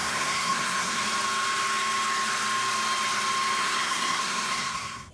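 Makita 9910 belt sander running steadily with a constant whine over the hiss of the belt, sanding the edge of a wooden breasthook to fit. It winds down and stops near the end.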